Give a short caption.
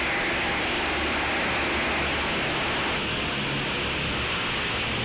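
Loud, steady car wash bay noise: washing machinery running with a constant low drone under a dense hiss. The mini camera's small microphone picks it up as a heavy wall of noise.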